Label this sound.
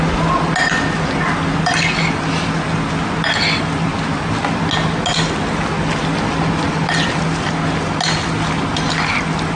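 spoon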